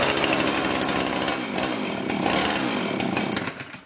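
Husqvarna two-stroke chainsaw engine running hard with its chain left loose on the bar, so that burred drive links catch and wear down. Its pitch falls and rises midway, and the engine stops near the end.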